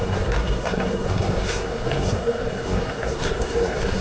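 Scattered light clicks of small pieces being handled on a wooden tabletop, a few irregular ticks over a steady low hum.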